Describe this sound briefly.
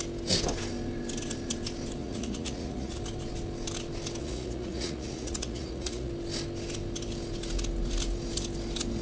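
Small kitchen knife peeling a raw potato by hand: a long run of quick, small cutting clicks as the blade works through the skin, over a faint steady hum.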